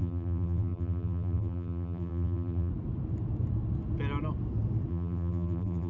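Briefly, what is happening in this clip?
Steady low rumble of road and engine noise inside a car cabin while driving on a highway.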